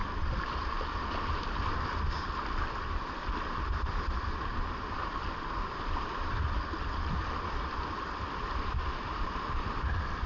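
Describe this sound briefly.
Whitewater rapids rushing steadily around a kayak, with a heavy low rumble of water and wind buffeting the microphone.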